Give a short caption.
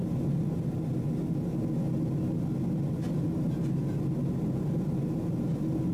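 Steady engine and airflow noise inside the cabin of an airborne Boeing 777-300ER, its GE90-115B turbofans running at an even power.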